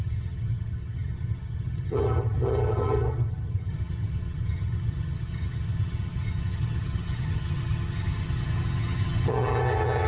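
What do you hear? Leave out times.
A pair of GE AC44C6M diesel locomotives pulling a freight train past at close range, with a steady low engine rumble.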